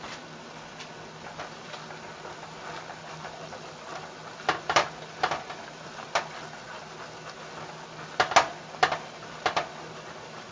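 Butter-and-flour roux sizzling steadily in a saucepan as it is stirred with a whisk. From about four and a half seconds in, the whisk clicks sharply against the pan several times.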